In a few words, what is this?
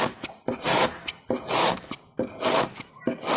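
kinetic sand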